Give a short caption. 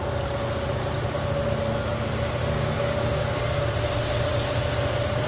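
Norfolk Southern freight train's diesel locomotives, an SD70ACe, an SD60E and an ES44AC, approaching from a distance. A low engine rumble grows slowly louder, with a steady whine over it.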